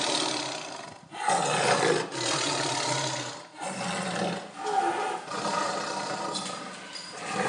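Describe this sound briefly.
A big cat roaring again and again.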